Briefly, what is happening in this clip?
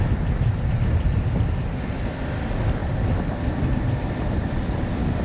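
Car driving, a steady low rumble of road and wind noise buffeting the GoPro's microphone.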